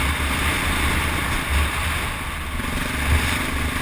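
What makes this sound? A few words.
motorcycle engine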